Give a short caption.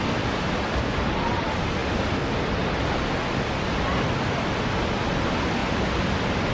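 Steady, loud rush of the Reichenbach Falls, a large mountain waterfall, pouring down its rocky gorge.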